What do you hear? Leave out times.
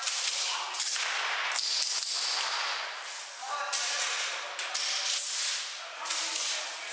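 Airsoft guns firing in rapid, irregular shots that come close together and run on without a break, with voices shouting now and then.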